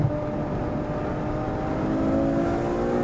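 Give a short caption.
Ferrari F12berlinetta's V12 with an aftermarket Capristo exhaust, heard from inside the cabin, pulling hard through the gears.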